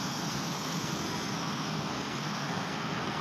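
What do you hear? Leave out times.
Perkins 2500 series diesel engine of a 400 kVA generator set running steadily: a loud, even mechanical noise with a strong high hiss and no change in speed.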